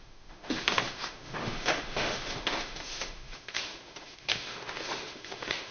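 A sheet of paper rustling and crinkling as it is handled, in a run of short crackly strokes, then a single sharp click about four seconds in.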